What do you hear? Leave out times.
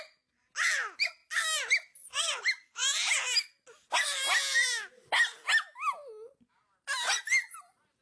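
A baby squealing and giggling in many short, high-pitched bursts with brief pauses between them.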